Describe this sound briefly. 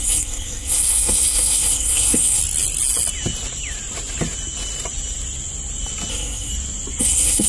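Insects buzzing in a steady thin high tone.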